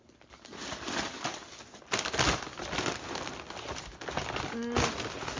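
Brown paper takeout bag crinkling and rustling as it is opened and rummaged through, starting about half a second in and loudest around the middle.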